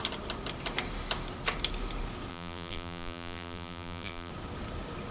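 Small sharp clicks and light taps of metal parts being handled as the stator plate and its wiring are fitted to a Tomos A35 moped engine case: a quick cluster of clicks in the first two seconds, then a few scattered ticks.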